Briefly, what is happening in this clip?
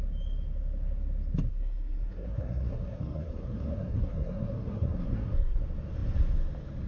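Vehicle engine and road noise heard from inside the cabin while driving slowly through town: a steady low rumble.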